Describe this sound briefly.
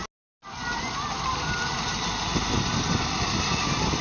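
Tractor engine running as it drives a front-mounted wheat reaper through the standing crop, under a steady rushing noise.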